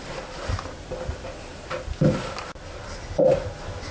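Wooden rolling pin working thin dough on a wooden board, giving three dull knocks in the second half as the pin bumps the board.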